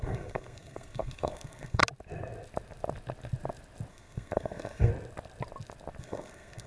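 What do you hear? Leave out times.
Muffled underwater sound through a waterproof camera: water gurgling and crackling.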